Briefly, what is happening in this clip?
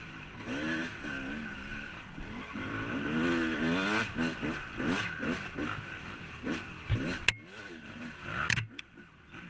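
Dirt bike engine revving up and falling back again and again as the rider goes through the gears on a motocross track, with wind rushing over the helmet-camera microphone.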